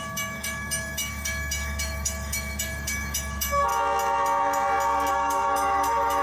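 Grade-crossing warning bell ringing steadily, about four strokes a second. About three and a half seconds in, an approaching locomotive starts blowing for the crossing: a loud chord of several notes, held.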